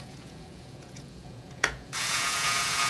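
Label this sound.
electric screwdriver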